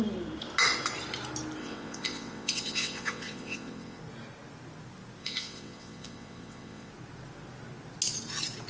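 Metal fork and spoon clinking and scraping against a china plate while twirling noodles. There is a sharp clink about half a second in, then scattered clusters of lighter clinks and scrapes.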